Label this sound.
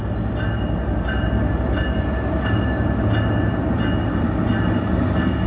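freight train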